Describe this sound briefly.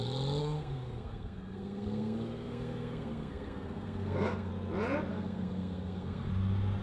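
1955 Mercedes-Benz 300SL Gullwing's fuel-injected 3.0-litre straight-six revved over and over in short blips.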